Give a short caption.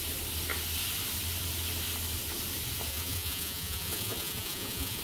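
Shrimp, squid and onion sizzling in a hot frying pan while a wooden spoon stirs and scrapes them.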